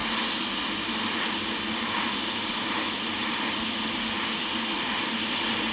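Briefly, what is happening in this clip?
TIG welding arc on a stainless steel pipe root pass: a steady hiss over a low hum.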